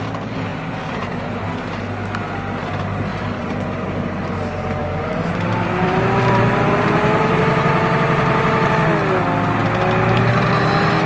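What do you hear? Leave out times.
New Holland M135 tractor's six-cylinder diesel engine working under heavy load as it pulls a mounted plough through mud.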